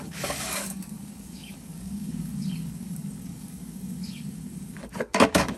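A metal pizza turning peel scrapes across the stone floor of an Ooni Fyra 12 pellet-fired oven for about the first second. A steady low hum follows, and near the end come several sharp metallic clicks and knocks as the oven door is handled.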